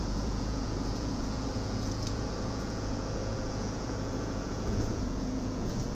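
City bus engine running and road noise heard from inside the cabin as the bus drives slowly through town: a steady low drone.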